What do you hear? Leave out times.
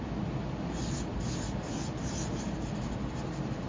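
Pen scratching on paper in separate clusters of short strokes, lifted between marks as small glyphs are drawn.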